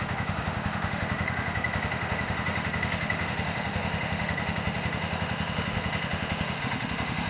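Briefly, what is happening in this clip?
Two-wheel hand tractor's single-cylinder diesel engine running steadily under load as it pulls through a flooded rice paddy, with a fast, even firing beat and a steady high whine.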